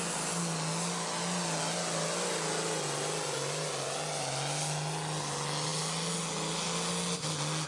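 Turbocharged diesel engine of a hot farm-class pulling tractor at full throttle, dragging a weight-transfer sled down the track with a loud, steady note. Near the end the pull stops, and the engine note wavers and drops lower as it throttles back.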